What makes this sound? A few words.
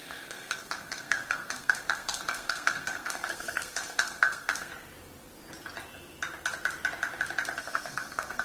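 spoon and glass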